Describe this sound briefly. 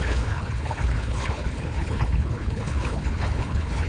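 Small waves washing on a shore, a steady irregular wash over a low rumble.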